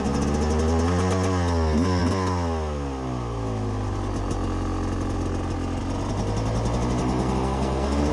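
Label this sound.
dirt bike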